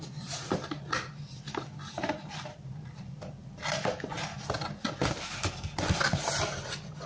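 Cardboard set-top-box packaging being handled and opened by hand: scattered taps, scrapes and rustles of the box and its flaps, busiest about three and a half to six and a half seconds in, over a faint steady low hum.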